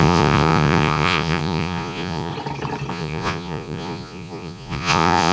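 Dishwasher wash cycle heard from inside the tub: water spraying from the spray arms against the racks and dishes over the low hum of the wash pump. The spray dies away over about five seconds to drips and light tapping, then starts again suddenly near the end.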